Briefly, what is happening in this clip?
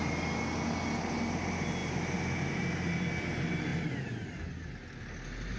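Volvo BM wheel loader's diesel engine running under load, revving up and down as it works the bucket, with pitch glides that rise and fall.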